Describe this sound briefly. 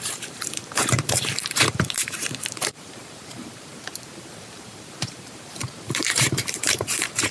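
A large slime packed with tiny foam beads being squished, stretched and pulled apart by hand: crunchy crackling and tearing sounds in bursts with short quiet pauses.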